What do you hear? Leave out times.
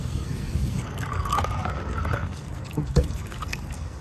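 Wet food-preparation sounds: raw chicken in a saffron-and-egg marinade being handled.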